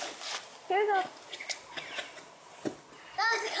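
A girl's voice saying "here we go", then a quiet pause broken by one short, soft thump about three seconds in, before she starts speaking again.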